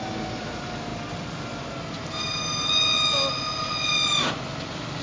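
Wheel loader's diesel engine running steadily while the bucket tips its load into a dump truck. About two seconds in, a loud high squeal holds one pitch for about two seconds and ends abruptly with a knock.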